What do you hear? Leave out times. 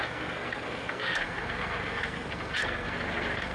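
Scattered footsteps and small knocks as a man moves about an office and picks up a desk telephone, over the steady hiss of an old television soundtrack.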